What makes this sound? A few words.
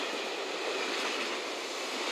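freight train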